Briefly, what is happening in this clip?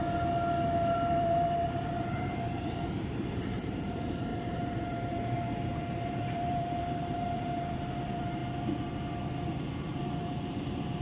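Heavy mining dump truck diesel engines and drivetrains running.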